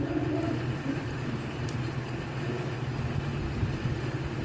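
A steady low background hum or rumble.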